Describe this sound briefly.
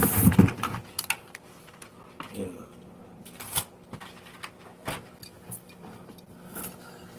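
Handling noise from a phone being carried and moved about.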